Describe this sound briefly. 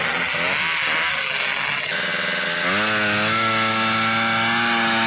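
Two-stroke vintage snowmobile engines. First a sled runs with its pitch wavering up and down on the throttle.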